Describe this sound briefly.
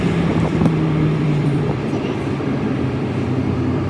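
A car driving, heard from inside the cabin: a steady engine hum over road noise.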